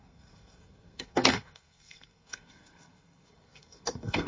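Paper handling noises on a craft desk: a short rustling scrape about one and a half seconds in, and a longer rustle near the end, as a paper cut-out is pressed down onto a journal page.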